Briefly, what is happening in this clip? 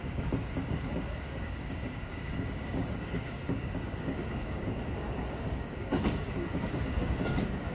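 Tobu Railway electric train running along the line, heard from the driver's cab: a steady rumble of wheels on rail, with sharp clicks now and then as the wheels pass rail joints and a thin steady high tone.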